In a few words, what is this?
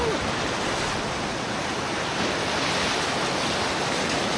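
river rapids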